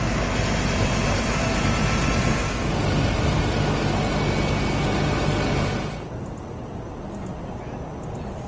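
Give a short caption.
Boom truck engine running steadily to drive the aerial lift as the bucket is raised.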